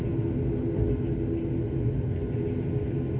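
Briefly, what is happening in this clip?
Turboprop airliner's engine and propeller running, heard from inside the cabin beside it as the aircraft taxis: a loud, steady drone with several held humming tones.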